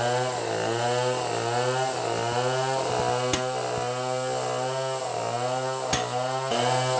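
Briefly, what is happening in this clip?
Chainsaw running steadily.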